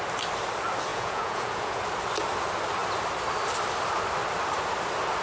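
A single sharp click about two and a half seconds in, over a steady hiss of background noise.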